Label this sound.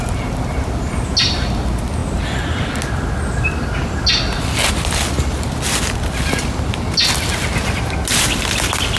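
footsteps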